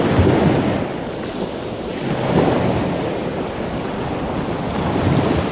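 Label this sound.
ocean waves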